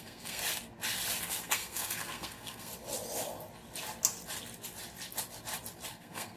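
Thin disposable plastic gloves crinkling and rustling as they are pulled onto the hands and smoothed over the fingers, in quick irregular crackles.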